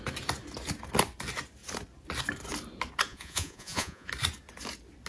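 Pokémon trading cards being flipped one behind another in the hands: a faint run of short, irregular card slides and flicks, several a second.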